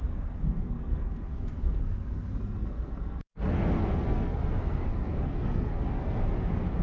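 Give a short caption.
A steady machinery drone with a low hum runs inside a car ferry's passenger deck.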